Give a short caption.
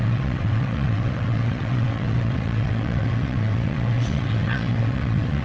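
A steady low hum.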